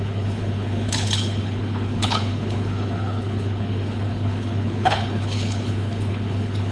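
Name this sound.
metal bowl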